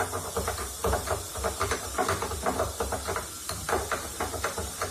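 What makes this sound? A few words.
spoon stirring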